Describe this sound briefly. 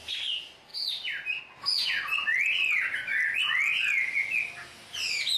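Chinese hwamei (Garrulax canorus) singing.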